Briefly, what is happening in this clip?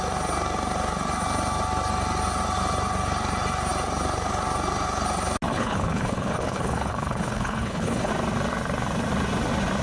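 Eurocopter AS565 Panther (Brazilian Army HM-1 Pantera) military helicopter, its twin turboshaft engines and rotors running at take-off power as it lifts off the ground into a low hover.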